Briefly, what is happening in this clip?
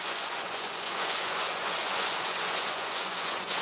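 Heavy rain pelting a car's roof and windscreen, heard from inside the moving car, a dense steady hiss with a faint low hum underneath.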